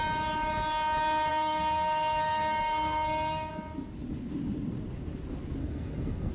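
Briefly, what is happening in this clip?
Diesel locomotive horn heard from aboard a moving train.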